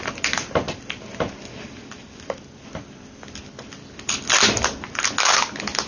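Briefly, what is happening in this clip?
Foil wrapper of a Pokémon card booster pack crinkling and rustling in irregular bursts as it is handled and opened.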